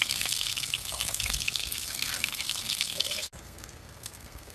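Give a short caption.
Cooking oil sizzling and crackling in a frying pan over a wood campfire, after a quieter stretch of small clicks and knocks.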